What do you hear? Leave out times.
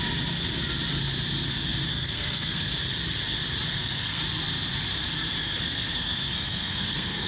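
Steady chorus of insects, a continuous high-pitched drone that holds unbroken throughout, with a low rumble underneath.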